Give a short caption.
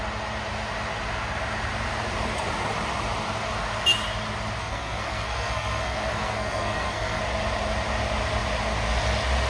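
Heavy truck engine running under load, a steady low rumble that slowly grows louder.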